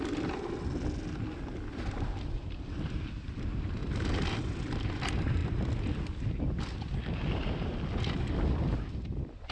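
Wind rushing over the microphone and tyres rolling over a dirt trail as a mountain bike descends at speed, with scattered short knocks and rattles from the bike over bumps.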